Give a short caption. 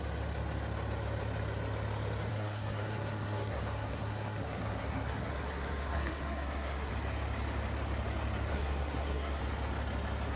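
Kenworth T660's CAT C15 550 hp inline-six diesel idling steadily.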